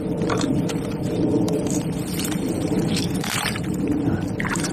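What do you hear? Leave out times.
Water sloshing and splashing as a hooked fish is played at the surface on a pole, with a few short sharp knocks, over a steady low rumble.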